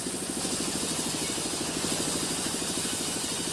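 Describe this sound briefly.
Sawmill log bandsaw running steadily as logs are sawn: a continuous machine drone with a strong high hiss, the level barely changing.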